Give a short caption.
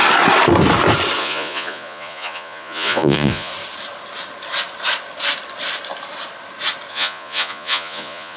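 Hand work filling the gaps between wall stones with mortar from a plastic bucket.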